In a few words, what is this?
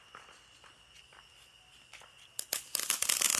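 firework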